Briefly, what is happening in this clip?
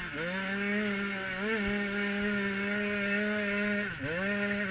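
KTM 85 two-stroke motocross bike engine revving hard while riding.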